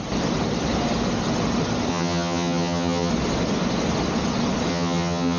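Steady rushing of a waterfall pouring onto rocks close by, heard from the rock alcove behind the falls.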